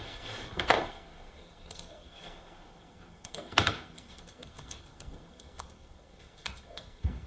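Laptop keyboard and trackpad being tapped and clicked, in sparse, irregular, quiet clicks. The sharpest click comes about three and a half seconds in.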